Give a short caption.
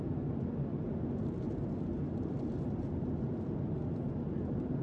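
Steady low rumble and rush inside the cabin of a Boeing 737-700 in flight: its CFM56-7B turbofan engines and the airflow over the fuselage, heard as an even noise with no change in level.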